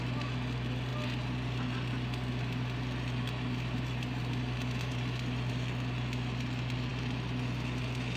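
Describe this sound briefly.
Shielded metal arc (stick) welding on steel, laying a fillet bead in the flat position: the arc crackles and sputters steadily as the electrode burns, over a steady low hum.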